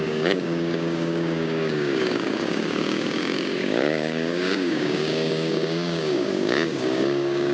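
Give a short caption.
Go-kart engine driven hard, its pitch rising and falling repeatedly with the throttle.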